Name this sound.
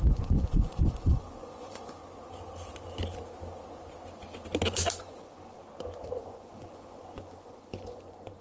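camcorder handling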